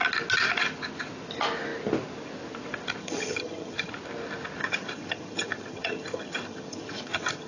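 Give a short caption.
Small metal parts of a Marlin 39A lever-action rifle clicking and tapping as they are fitted back together by hand.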